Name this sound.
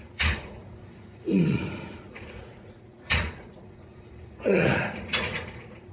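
cable machine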